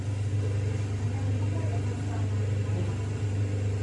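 Semi-automatic hydraulic single-die paper plate machine running with a steady low motor hum.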